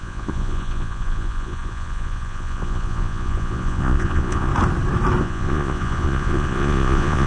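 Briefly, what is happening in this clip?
Yamaha MT-07's parallel-twin engine heard from on board the motorcycle, pulling at low speed and gradually getting louder as the bike gathers speed, with road and wind rumble underneath.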